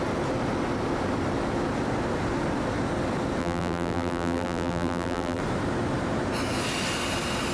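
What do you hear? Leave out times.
Metro-North electric commuter train running close by, with steady rumble and motor hum.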